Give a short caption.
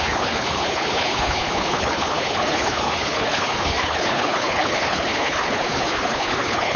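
Shallow, rocky river rushing over stones in rapids.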